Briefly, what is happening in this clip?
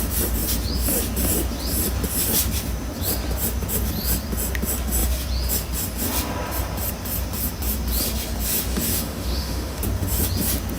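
Blue coloured pencil scratching on sketchbook paper in quick, repeated strokes as a drawing is outlined and shaded, over a steady low hum.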